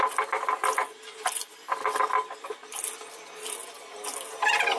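Cylindrical stone roller rocked and rolled back and forth on a flat stone grinding slab, grinding wet chutney paste. Stone knocks on stone in quick bursts of several strokes a second, with short pauses between the bursts.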